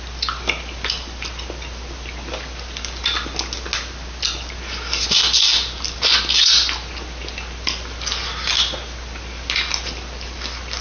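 Close-up eating sounds of boiled blue crab picked apart by hand: scattered small clicks and crackles of shell and wet chewing, with a cluster of louder crunches about five and a half seconds in as a crab is bitten into.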